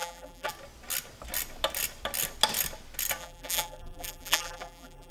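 Quarter-inch ratchet clicking, about three clicks a second, as it backs out an already broken-loose 10 mm studded bolt on the EGR bypass valve of a Cummins 6.7 diesel.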